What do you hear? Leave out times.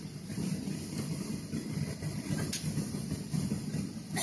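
Indistinct passenger chatter inside an airliner cabin over a steady low cabin hum, with several short knocks and rustles scattered through.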